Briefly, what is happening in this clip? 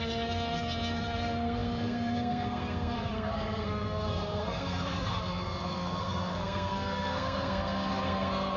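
Several 1/6-scale gasoline two-stroke RC race boats running flat out together, giving a steady, high-pitched engine whine.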